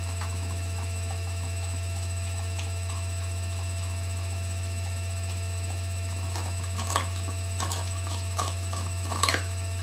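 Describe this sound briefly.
A dog gnawing a veal breast bone: scattered clicks and crunches of teeth on bone, in small clusters with quiet gaps, over a steady low hum.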